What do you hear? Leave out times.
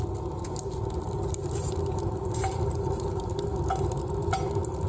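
Wood and coal fire burning in the open loading chamber of an MPM DS dual-fuel boiler: a steady rumble of flames with scattered crackles and pops.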